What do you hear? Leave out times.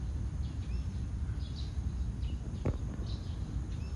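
Outdoor ambience.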